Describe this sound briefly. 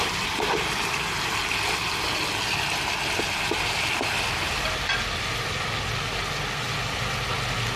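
Fish pieces frying in sauce in a pan.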